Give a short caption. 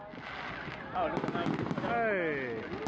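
Fireworks going off overhead.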